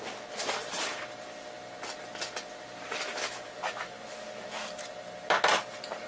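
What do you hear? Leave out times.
Close handling noises from fingers working the plastic push-button switch bank inside an amplifier chassis: faint rubs, scrapes and small clicks.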